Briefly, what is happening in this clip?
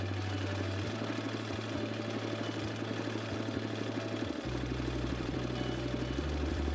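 Engine of an International single-axle snowplow dump truck running steadily as the truck drives away plowing.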